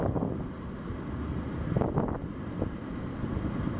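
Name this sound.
wind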